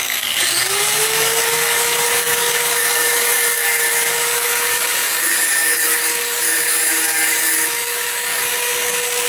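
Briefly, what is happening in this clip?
Handheld angle grinder with an abrasive disc grinding out cracks in cast aluminum. The motor's note wavers and sags as the disc bites.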